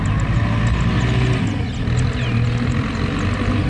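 Wind buffeting the microphone over the faint, steady drone of a distant tractor engine, with birds chirping in short downward-sweeping calls and quick high ticks.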